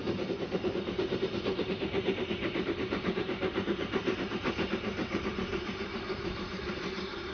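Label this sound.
train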